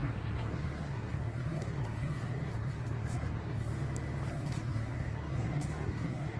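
Steady low outdoor rumble, like wind or distant traffic, with a few faint, short clicks.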